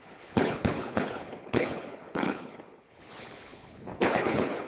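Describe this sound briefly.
A 100-shot fan-formation firework cake (Blending Scars) firing in rapid succession: shot after shot of sharp bangs, often in quick clusters, with crackling star bursts.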